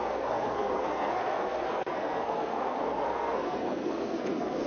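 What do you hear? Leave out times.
Strong blizzard wind blowing hard and steadily, a dense rushing noise that does not let up.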